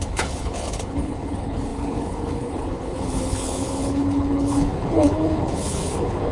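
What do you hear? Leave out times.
Ikarus 415 city bus running: its DAF LT 160 diesel engine and ZF 4HP 500 four-speed automatic gearbox give a deep rumble under a whine whose pitch shifts up and down. Short bursts of hiss come in now and then.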